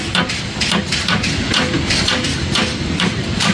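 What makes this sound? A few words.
hammer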